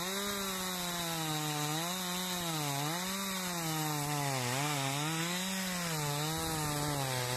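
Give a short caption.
Stihl MS 361 two-stroke chainsaw cutting wood. Its engine speed wavers up and down under load and drops back several times.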